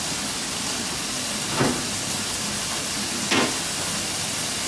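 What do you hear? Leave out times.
Food frying in a pan on the hob with a steady hiss, broken by three knocks of things handled in the kitchen.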